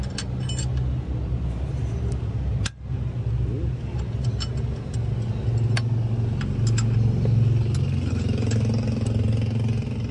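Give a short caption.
Car engine running with a steady low rumble, with scattered light clicks and taps over it.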